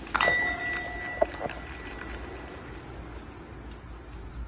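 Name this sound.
metal object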